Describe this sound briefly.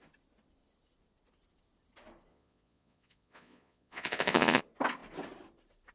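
Rubber mallet knocking the glued joints of a wooden stool frame together: clusters of sharp blows.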